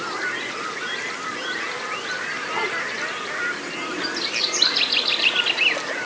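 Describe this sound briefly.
Distant chorus of waterbirds, mainly Canada and greylag geese, calling across open water.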